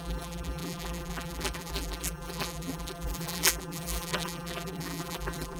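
Pages of a Hobonichi Techo Cousin A5 journal turned by hand: faint rustling and soft clicks of thin Tomoe River paper stiffened with paint and collage, with a sharper page flick a little before four seconds in.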